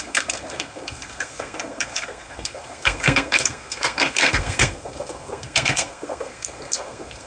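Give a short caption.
Plastic LEGO bricks and parts clicking and snapping together as they are handled and pressed on, in irregular small clicks with a few louder clusters.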